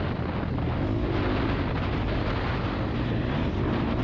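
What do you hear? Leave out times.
Motocross bike engine being ridden hard around a dirt track, its pitch rising and falling over and over as the rider accelerates and backs off the throttle.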